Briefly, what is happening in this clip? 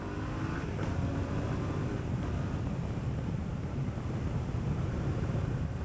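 A Yamaha Ténéré 700 Rally's 689 cc parallel-twin engine running through an Akrapovič exhaust while the bike is ridden.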